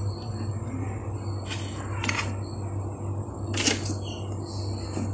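Metal tongs clicking a few times while handling grilled pork neck, the loudest click about three and a half seconds in, over a steady low hum.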